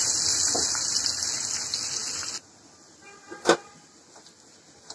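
Chopped garlic and dried red chillies sizzling hard in hot oil in an aluminium karai, stirred with a spatula: a loud steady hiss of the garlic and chilli tempering for dal. It cuts off abruptly about two and a half seconds in, leaving a quiet background with one brief sharp clink or knock that rings for a moment.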